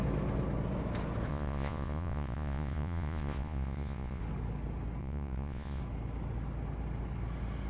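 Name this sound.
diesel engine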